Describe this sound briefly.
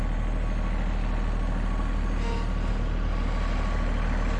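Engine idling steadily at an even pitch, a deep, constant hum with no revving.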